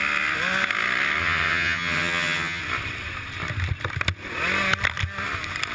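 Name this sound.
dirt bike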